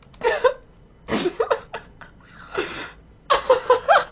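A man laughing helplessly in several breathy, gasping bursts, ending in a quick run of short laughs about three and a half seconds in. He is laughing so hard he is close to tears.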